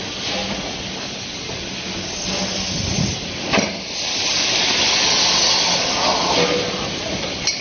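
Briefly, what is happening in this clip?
Steam locomotive letting off steam: hissing comes in repeated surges.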